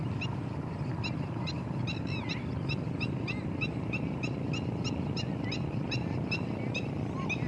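Birds calling in a long, steady series of short, high notes, about three a second, over a steady low background noise.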